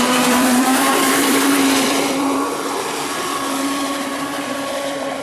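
Electric motor of a Thunder Tiger Desperado RC catamaran speedboat running at speed: a steady motor whine over a rushing hiss, loudest for the first two seconds or so, then fading as the boat draws away.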